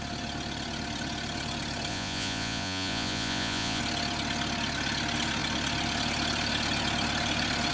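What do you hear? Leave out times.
Vintage tractor engine running steadily as it pulls a reaper-binder through standing grain, growing steadily louder as it approaches.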